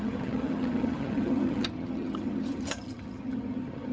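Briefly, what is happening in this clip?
Metal spoon clinking and scraping among ice cubes in a ceramic bowl, with sharp clicks and a few longer crunching, scraping stretches, over a steady low hum.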